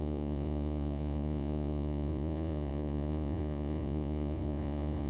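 Cessna 152's four-cylinder Lycoming O-235 engine and propeller running steadily at takeoff power as the plane lifts off and climbs, heard from inside the cockpit.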